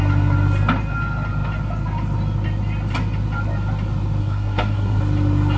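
JCB 3DX backhoe loader's diesel engine running steadily under load while the backhoe digs and raises a bucket of mud, with a few sharp knocks spread through.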